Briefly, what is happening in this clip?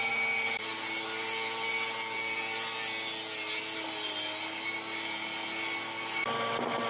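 An electric power tool working wood: a steady motor hum over a rough cutting or sanding hiss.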